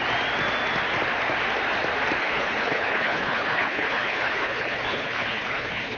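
Audience applauding steadily, dying down slowly near the end.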